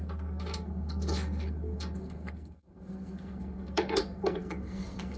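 A drill press chuck being tightened on an end mill with a chuck key: a few sharp metal clicks and rattles about four seconds in, over a low steady hum.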